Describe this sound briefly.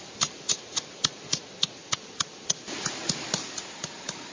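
Chillies, garlic and salt being pounded in a coconut-shell bowl.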